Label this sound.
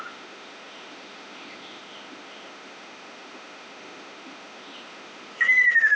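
kingfisher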